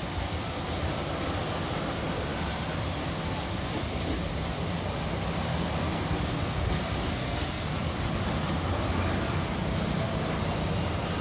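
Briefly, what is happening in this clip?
High-pressure washer spraying water onto a car: a steady loud hiss with a low hum underneath.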